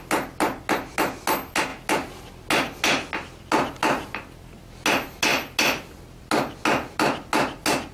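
Hand hammer striking a red-hot iron bar on the anvil face, about three sharp blows a second, with two brief pauses a little after the middle, as the forge-welded end is rounded up.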